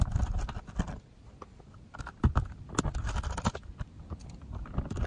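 Small screwdriver backing tiny screws out of a cassette player's circuit board: faint scraping and light clicks, with two sharper clicks about two seconds in and another just after.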